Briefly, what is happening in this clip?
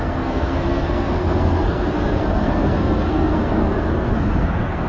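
Street traffic noise in a city: a steady low rumble of passing cars and other vehicles.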